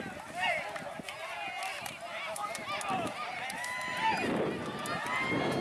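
Several people's voices talking and calling out at once on an open football pitch, with a few long held calls about three and a half seconds in and near the end.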